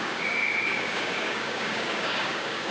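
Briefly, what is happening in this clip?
Steady rushing noise of an ice hockey rink.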